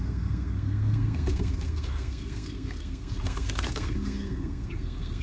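Handling noise from a PVC pipe trap being worked in grass, with a cluster of clicks and rustles a little past halfway, and a few short bird chirps near the end.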